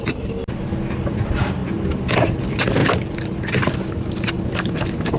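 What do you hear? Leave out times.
A fork beating eggs in a bowl.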